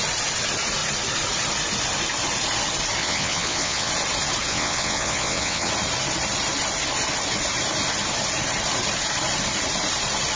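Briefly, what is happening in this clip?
Rushing water of a waterfall, a loud steady hiss that holds without a break.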